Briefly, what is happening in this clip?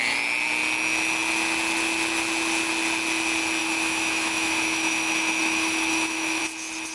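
Small rotary tool spinning up and running with a steady high whine.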